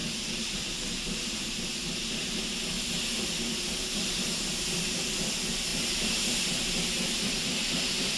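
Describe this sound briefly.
Steam locomotive letting off steam.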